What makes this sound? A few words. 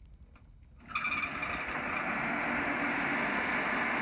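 electric motor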